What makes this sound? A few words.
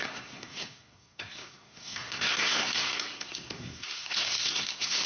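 baking paper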